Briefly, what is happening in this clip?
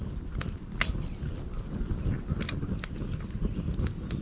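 Wood fire crackling, with frequent sharp pops scattered irregularly over a steady low rumble.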